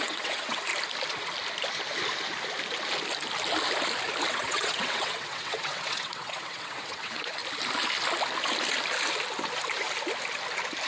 Cap de l'Horta, Alicante, Spain - (11 BI) Waves on rocks
Binaural recording laying down on rocks at Cap de l'Horta.
Recorded with Soundman OKM on Zoom H2n.